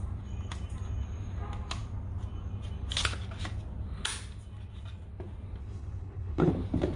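Plastic drone body being handled and turned over in the hands: scattered light clicks and rubbing, then a few louder knocks near the end, over a steady low hum.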